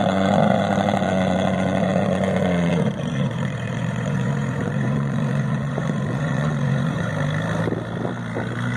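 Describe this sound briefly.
Engine of an amphibious vehicle running on the water.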